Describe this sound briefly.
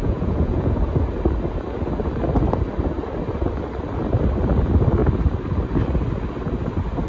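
Casablanca Spirit of Saturn ceiling fan with five blades running, its air wash buffeting the microphone as a low, wavering rush of air.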